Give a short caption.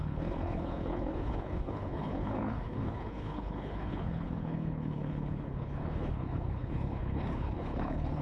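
Dirt bike engine racing round a motocross track, heard close from an on-bike camera, its pitch climbing and dropping over and over as the rider accelerates, shifts and backs off.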